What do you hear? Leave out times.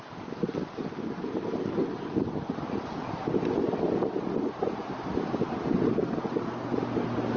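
Wind buffeting the microphone in uneven gusts, a low rumbling rush that swells and dips throughout.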